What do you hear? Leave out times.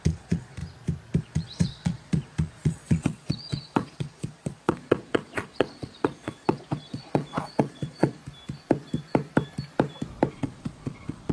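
A large kitchen knife chopping raw beef into mince on a wooden cutting board.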